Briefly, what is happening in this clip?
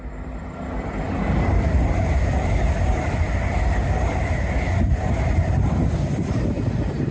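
Electric express passenger train running through a station without stopping, growing louder as it approaches and loudest as the coaches pass, with a steady whine over the rushing rail noise. After a sudden break it goes on as rougher, gusty noise while the train runs away.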